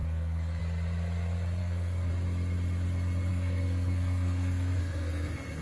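Volvo 240 Turbo's B21FT turbocharged four-cylinder running steadily at idle on the dyno between pulls, through a 2.5-inch stainless exhaust with a Cherry Bomb muffler. The note wavers briefly near the end, then settles.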